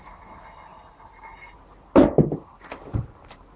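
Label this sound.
magnet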